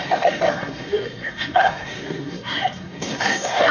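Chuckling and laughter in short, broken bursts.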